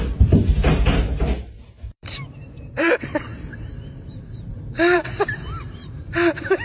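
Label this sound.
door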